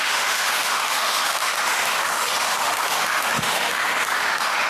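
Audience applauding at the end of a talk, steady for the whole stretch and fading out just after.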